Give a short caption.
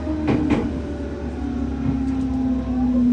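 JR Central Series 211-5000 electric train slowing into a station: the traction motor whine falls in pitch in steps as the train decelerates, over a low running hum.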